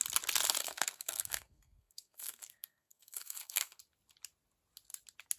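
Chocolate-bar wrapper crinkling and tearing as it is peeled open by hand. The crackle is dense for the first second and a half or so, then thins to scattered crinkles as the bar is worked out of the wrapper.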